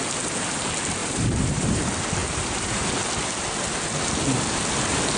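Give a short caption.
Heavy thunderstorm downpour pouring onto a street and parked cars: a steady, loud hiss of rain, with a low rumble swelling now and then underneath.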